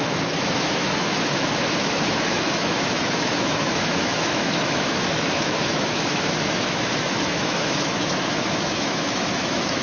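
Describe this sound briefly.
Steady rain falling on leaves and waterlogged, puddled ground: an even, unbroken hiss of rain.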